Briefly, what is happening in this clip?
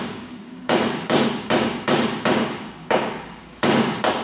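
Small hammer tapping a knockdown punch held against a car door's sheet metal during paintless dent repair.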